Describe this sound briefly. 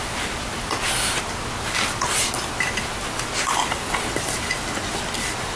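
A three-month-old pitbull puppy gnawing a chew bone: faint, scattered clicks and scrapes of teeth on the hard bone.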